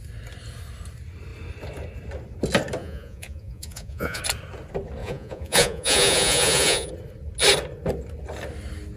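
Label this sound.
cordless drill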